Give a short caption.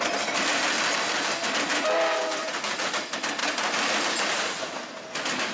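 A CSX diesel locomotive rumbles past at close range.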